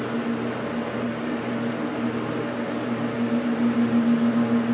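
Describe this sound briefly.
General hydraulic elevator rising, heard from inside the cab.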